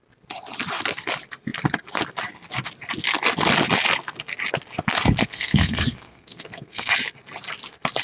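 Plastic shrink wrap on a trading-card box crinkling and tearing as it is stripped and crumpled by hand. There is an irregular crackle starting about half a second in, loudest near the middle.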